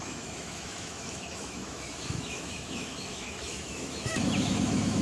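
Outdoor yard ambience with faint, scattered high bird chirps. About four seconds in, a louder, steady low rumble starts and keeps going.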